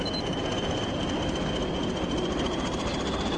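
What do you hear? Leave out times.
Diesel-hauled passenger train pulling out and passing close by: a loud, steady rumble of engine and wheels.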